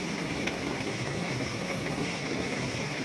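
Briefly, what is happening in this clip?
Heavy thunderstorm rain pouring down steadily.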